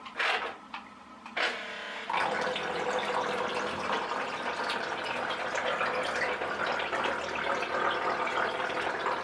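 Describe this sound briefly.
Small electric motor from an RC toy car driving a toy boat's propeller, running steadily and churning and splashing the water, with occasional knocks of the plastic hull. The propeller sits too high and is not fully in the water.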